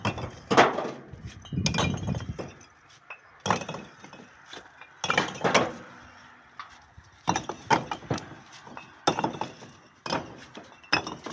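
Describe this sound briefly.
Fired bricks clinking and clattering against each other in irregular bursts of sharp knocks, as a tractor trolley is loaded with bricks.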